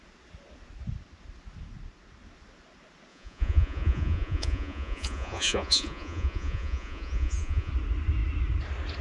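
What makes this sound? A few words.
wind noise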